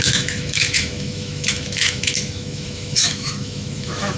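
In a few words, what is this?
spoon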